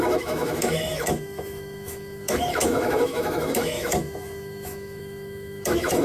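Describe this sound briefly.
Motors of a small tic-tac-toe-playing drawing robot whirring as its marker carriage moves and draws, with sharp clicks. The whirring comes in three bursts with short pauses between.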